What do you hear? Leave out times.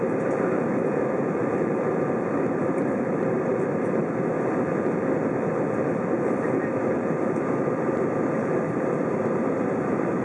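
Steady in-flight cabin noise of an Airbus A320: engine and airflow rumble heard inside the cabin, with a faint steady hum on top and no change in level.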